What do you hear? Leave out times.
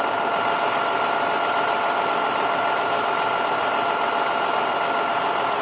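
A small engine running steadily at one even speed, its hum holding a constant pitch throughout.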